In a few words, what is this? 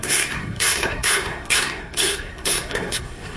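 zip tie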